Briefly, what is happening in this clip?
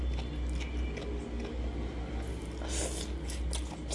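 Close-miked eating sounds: a person slurping and chewing spicy instant noodles, with frequent short clicks.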